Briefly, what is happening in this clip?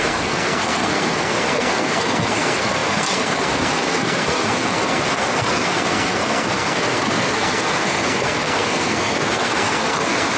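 Steady rush of running water, with a few faint clicks and taps scattered through it.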